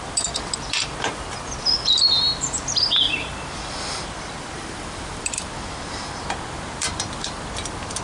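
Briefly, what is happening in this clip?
Sharp metal clicks and taps from a crank arm being fitted onto a bicycle's bottom bracket spindle and its bolt worked with a hex key.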